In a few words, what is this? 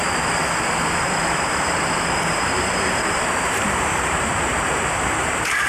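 bow and arrow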